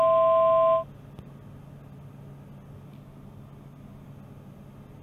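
A loud cockpit avionics alert tone, two notes sounding together for about a second, heard through the intercom audio. It stops, and the steady low drone of the Pilatus PC-12NG's single turboprop engine in the climb carries on.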